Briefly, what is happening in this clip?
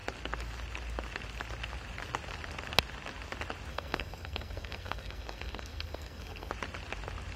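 Steady rain falling on wet asphalt and a shallow puddle: a dense, even hiss made of countless single drop hits.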